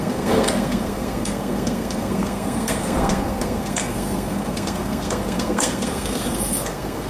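Scattered small clicks and ticks of a hand unscrewing the vent port cap at the base of a portable beauty machine's back panel.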